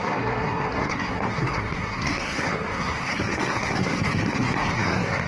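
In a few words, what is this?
firework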